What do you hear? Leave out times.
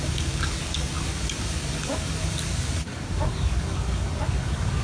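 Chickens clucking now and then, with scattered light clicks.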